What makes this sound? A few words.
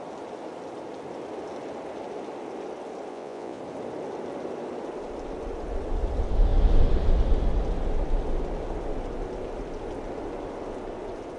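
ambience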